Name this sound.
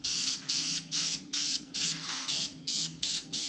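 spray paint can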